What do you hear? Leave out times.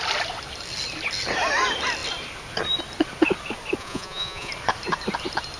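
Small birds singing and chirping in quick, varied phrases over a faint steady low hum.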